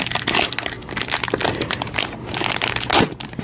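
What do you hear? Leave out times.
Foil wrapper of a Pokémon card booster pack crinkling and tearing as it is opened by hand, a dense run of irregular crackles and rustles.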